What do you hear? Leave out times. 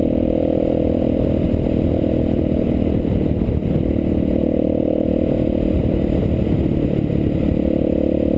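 Enduro dirt bike engine running at steady speed, its pitch rising and dipping slightly a few times, over a constant low rumble.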